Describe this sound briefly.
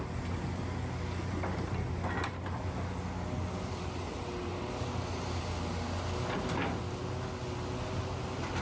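Hitachi Zaxis 670 hydraulic excavator's diesel engine running steadily under digging load. Several sharp knocks and clanks break through as the bucket digs and dumps.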